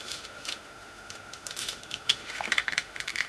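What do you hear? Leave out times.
Stencil vinyl being weeded with a weeding hook: scattered small clicks and ticks as the hook picks at the cut letters, and a few short crinkling, peeling stretches as pieces of vinyl are pulled off the backing sheet.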